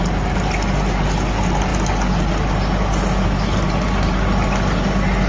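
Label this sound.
pouring milk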